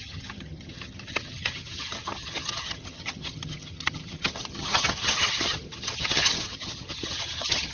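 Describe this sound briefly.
Plastic bubble wrap being cut open with scissors and pulled off a small box.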